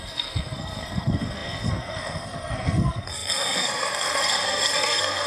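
An axe blade ground against a large turning sharpening stone. There are low irregular knocks from the wheel's mechanism at first, then about halfway through a steady, louder scraping hiss of steel on stone.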